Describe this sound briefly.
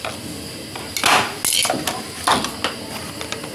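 Sharp plastic clicks and knocks from a Samsung washer-dryer's plastic control-board housing being handled and pried at with a flat-head screwdriver.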